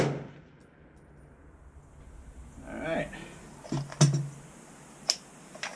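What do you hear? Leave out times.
Ruger SFAR semi-automatic .308 rifle firing ten single shots, each a sharp report with a short ringing tail.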